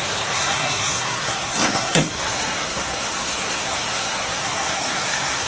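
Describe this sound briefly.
Vehicle engine idling steadily, with outdoor background noise.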